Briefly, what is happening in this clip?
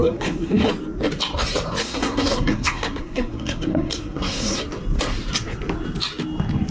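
Close-miked eating sounds: chewing, with fingers squeezing a lime wedge and working through a pile of rice by hand, a steady stream of small irregular clicks, smacks and rustles.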